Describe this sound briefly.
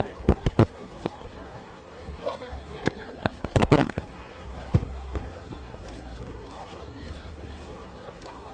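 Firecrackers going off in quick strings of sharp bangs.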